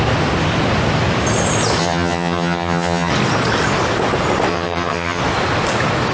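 Steady hiss of creek water running over a riffle. A short high bird chirp comes about one and a half seconds in, and a few faint clicks follow a couple of seconds later.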